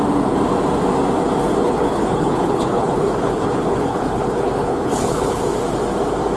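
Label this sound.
diesel train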